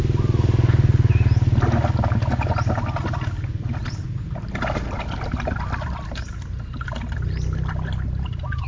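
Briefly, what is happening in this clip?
Birds calling outdoors.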